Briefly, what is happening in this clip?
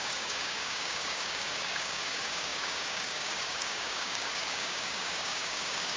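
Steady rain falling: an even hiss with a few faint drop ticks.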